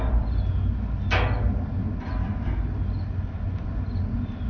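Metal grill utensil clinking and scraping against the cooker's grate twice, about a second and a half apart, while squirrel legs are turned over the fire. A steady low rumble lies underneath.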